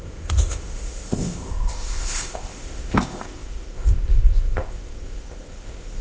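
A few scattered computer mouse clicks at a desk, over a faint steady hum, with a low rumble about three and a half seconds in.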